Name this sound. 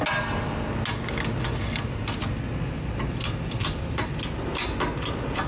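clutch spring press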